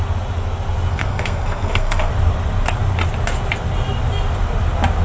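Scattered light clicks and taps from a plastic water bottle being handled close by, over a steady low hum.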